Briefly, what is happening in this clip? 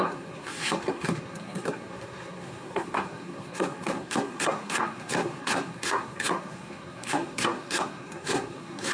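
Knife chopping on a cutting board.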